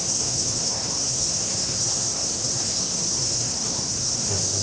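Cicadas buzzing in a steady, unbroken high-pitched chorus, with a faint low hum underneath.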